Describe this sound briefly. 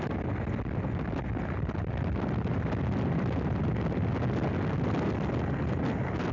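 Large transport helicopter running right alongside as it comes in to land: a loud, steady rotor-and-turbine din, with its downwash buffeting the microphone.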